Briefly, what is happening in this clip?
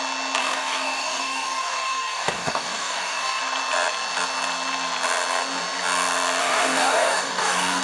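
Handheld stick blender running in a beaker of thickening hyaluronic acid gel, a steady motor whine with churning from the mix.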